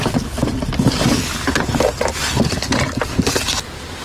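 Scattered knocks and clicks of hands and gear handling a caught fish in a bass boat.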